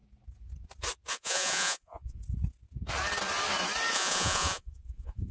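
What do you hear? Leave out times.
Electric chainsaw cutting into a log in two short bursts.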